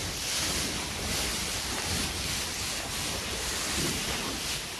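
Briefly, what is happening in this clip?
Steady hiss of background noise in a cattle barn, with no distinct event standing out.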